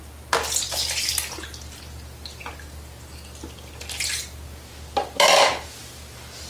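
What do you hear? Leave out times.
Bath water splashing and sloshing in several short bursts.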